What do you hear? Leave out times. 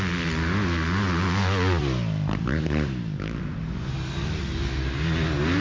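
Dirt bike engine heard from on board, revving up and down over and over as the throttle is worked and gears change on a rough trail, with clattering and wind noise over it.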